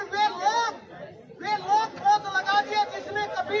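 Only speech: a man speaking into a handheld microphone, in two stretches with a short pause about a second in.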